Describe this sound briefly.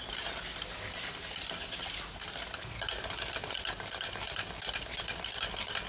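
Wire whisk clicking rapidly against the sides of a stainless steel saucepan, whisking egg yolks, sugar and cornstarch into a custard base, in several spells.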